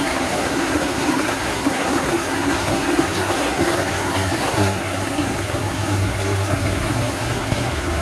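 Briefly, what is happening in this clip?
Steady rush of flowing water with a low hum under it, and three faint short high ticks.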